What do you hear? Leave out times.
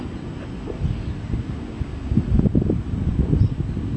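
Thunder from an approaching thunderstorm.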